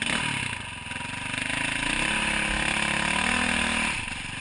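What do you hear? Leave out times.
Dirt bike engine running on a trail ride, rising and falling with the throttle.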